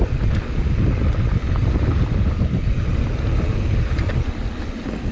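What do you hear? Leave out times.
Wind rumbling over the microphone as a mountain bike rolls fast down a dirt trail, with tyre noise on the dirt and occasional clicks and knocks from the bike over bumps.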